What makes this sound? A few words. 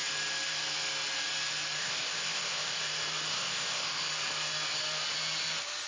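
drill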